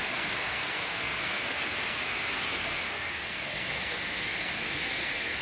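Steady rushing of water from a small waterfall cascading over rocks, dipping slightly and changing in tone a little past halfway.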